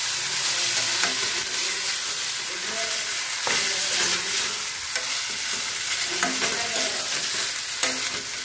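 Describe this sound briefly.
Fried potato strips sizzling in a metal pan as a thick sauce is stirred through them with a steel ladle. The ladle scrapes and clicks against the pan over a steady hiss of frying.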